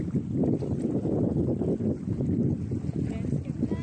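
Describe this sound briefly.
Wind buffeting a phone's microphone: a loud, rough rumble with no break, over shallow sea water.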